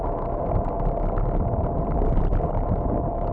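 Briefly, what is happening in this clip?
A bike rolling along an asphalt street: a steady rumble and hiss of riding, with one constant thin whine running through it.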